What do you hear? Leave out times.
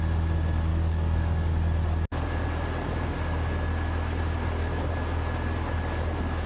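Steady, loud drone of an engine running at a constant pace.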